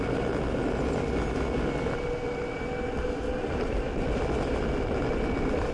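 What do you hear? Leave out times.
A skateboard rolling along a road: a steady rumble from the wheels with a steady whine over it, and scattered small clicks from bumps in the surface.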